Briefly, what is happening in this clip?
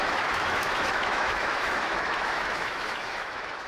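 Audience applauding.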